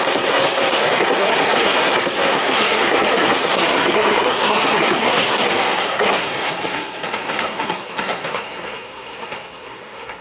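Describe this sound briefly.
JR Freight M250 series electric freight train running through a station at speed. It grows louder as it approaches.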